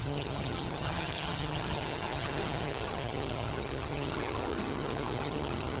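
Wind buffeting the microphone over the wash of sea water among rocks.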